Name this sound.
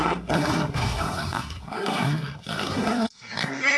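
animal calls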